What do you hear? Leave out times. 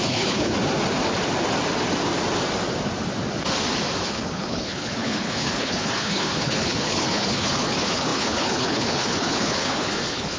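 Heavy surf from a rough, wind-driven sea breaking against a rocky shore and stone seawall.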